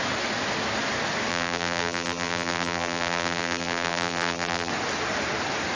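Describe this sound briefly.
Rain falling steadily on wet pavement, an even, unbroken hiss.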